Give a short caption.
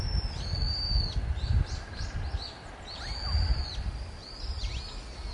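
Small birds chirping over and over in short, high, arched calls.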